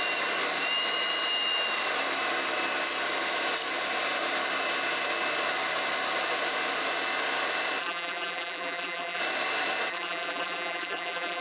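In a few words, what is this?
pressure washer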